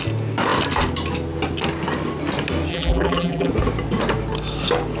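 Handheld manual can opener being clamped onto a steel soup can and cranked, giving irregular metallic clicks and clinks.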